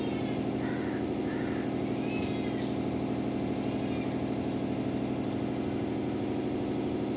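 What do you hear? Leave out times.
A motor running steadily, a low pulsing hum like an idling engine.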